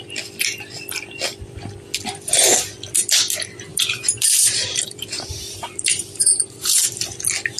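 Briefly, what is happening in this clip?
Close-up eating sounds: irregular chewing and crunching of a meal of pakhala (water-soaked rice) with crisp fried prawns and papad, with a few louder crunches along the way.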